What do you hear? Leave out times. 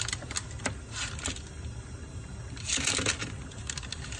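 Scattered light clicks and taps from bamboo skewers of sugar-coated strawberries being handled on a parchment-lined baking sheet.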